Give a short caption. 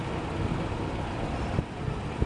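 Steady road traffic noise with a low engine rumble from passing cars and trucks.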